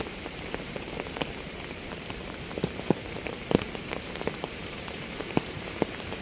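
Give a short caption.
Steady rain falling, with many single drops tapping sharply and unevenly over the constant patter.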